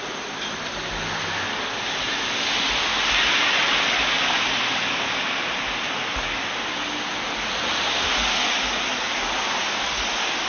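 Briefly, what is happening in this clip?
City street traffic: several vehicles pass one after another, each a rising and fading rush of tyre and engine noise over a steady traffic hum.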